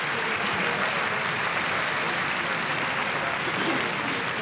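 A large group of people applauding steadily, a dense, even patter of many hands clapping.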